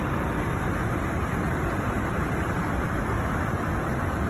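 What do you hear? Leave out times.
Helicopter engine and rotor noise heard from inside the cabin: a loud, steady rushing drone with a faint thin whine above it.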